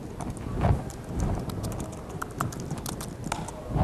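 Laptop keyboard keystrokes, irregular clicks as a vi editor command is typed, with a soft thump about a second in.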